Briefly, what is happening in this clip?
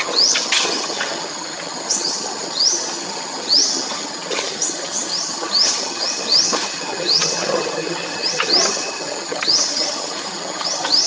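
Outdoor wildlife ambience.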